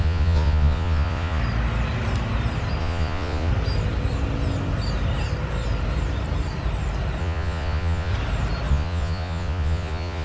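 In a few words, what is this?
jet airliner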